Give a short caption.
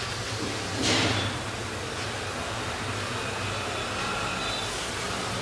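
A few sharp clicks of laptop keys being pressed over a low steady hum.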